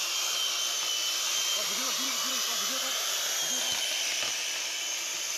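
Electric chainsaw running flat out and cutting through a tree trunk at its base: a loud, steady whine over the cutting noise. Two sharp knocks near the end.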